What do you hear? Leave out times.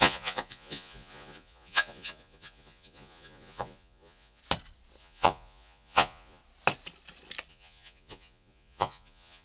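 Hatchet chopping and splitting wood on a stump chopping block: a long series of sharp chops, spaced unevenly and sometimes coming in quick runs of several strokes.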